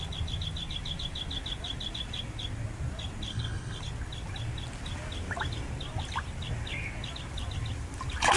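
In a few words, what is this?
water splash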